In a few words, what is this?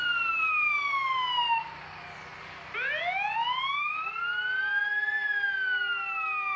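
siren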